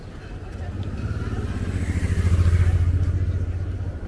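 A motor vehicle's engine passing close by, with a low pulsing note that grows louder to a peak about two and a half seconds in, then fades.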